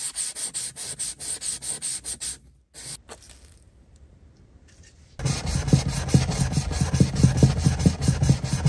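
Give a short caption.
Sandpaper rubbed by hand over a steel forged hammer head in quick back-and-forth strokes.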